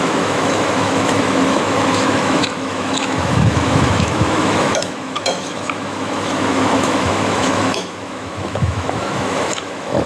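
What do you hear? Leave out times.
A person eating.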